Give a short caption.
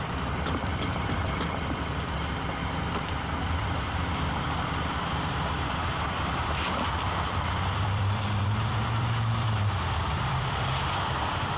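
Small motorcycle engine running while riding, heard through a handlebar-mounted camera with wind noise and rubbing and rattling on the mount.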